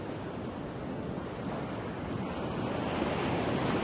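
Ocean surf washing ashore, a steady rush of waves that slowly grows louder.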